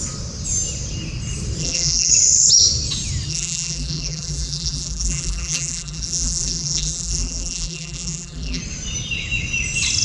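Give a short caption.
Swamp chorus of birds chirping and insects trilling.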